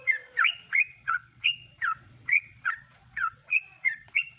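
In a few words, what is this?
bulbul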